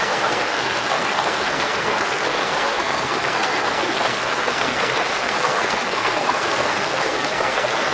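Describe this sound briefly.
Fast-flowing stream water rushing steadily through a small rocky pool, heard by a camera submerged on the gravel bed.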